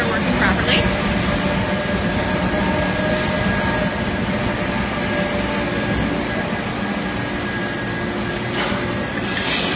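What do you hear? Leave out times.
Steady hum of iron-foundry machinery with several held tones.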